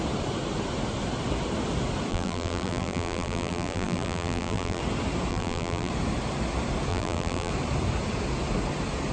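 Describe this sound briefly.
Dhuandhar Falls, a large river waterfall, rushing: a steady, loud roar of falling and churning water.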